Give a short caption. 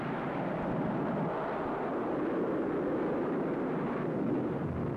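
Jet fighter aircraft in flight.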